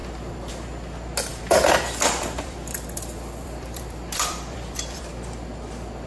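Small metal model-engine parts clinking and knocking against each other and a steel workbench as they are handled. There is a quick cluster of sharp clanks about two seconds in and a few lighter knocks later.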